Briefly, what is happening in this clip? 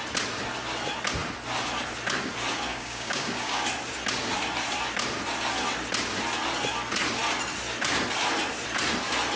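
A hand striking a wall or door frame.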